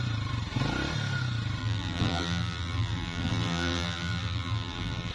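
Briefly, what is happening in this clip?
Honda CG 125's air-cooled single-cylinder four-stroke engine idling.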